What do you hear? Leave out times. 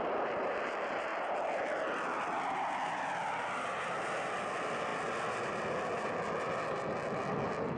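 Two F-15J fighters' twin turbofan engines at takeoff power as the pair climbs out after a formation takeoff: a loud, steady jet roar with a sweeping, shifting pitch as they pass.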